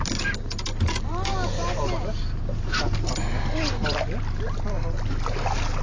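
Short clicks and knocks of a landing net and fishing gear being handled aboard a small boat, over a steady low hum.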